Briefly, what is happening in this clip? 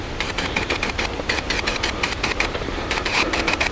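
Aerosol spray-paint can in use: rapid, irregular clicking and hissing.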